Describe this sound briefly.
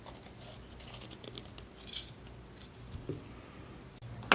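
Dremel rotary tool with a sanding drum grinding a 3D-printed PLA handle piece.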